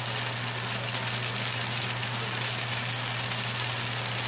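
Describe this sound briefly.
Onion rings deep-frying in a skillet of hot oil.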